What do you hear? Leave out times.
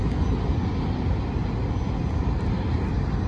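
Freight train rolling past with a steady low rumble.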